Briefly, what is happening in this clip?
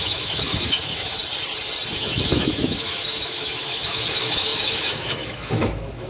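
Haine-Saint-Pierre steam locomotive standing with steam hissing.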